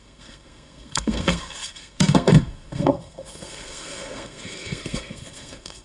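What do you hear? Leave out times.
Objects being handled and set down on a wooden tabletop: light clicks and taps.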